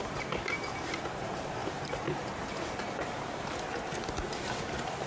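Scattered light clicks, knocks and rustles of someone climbing a snow-covered wooden ladder to a raised hunting stand.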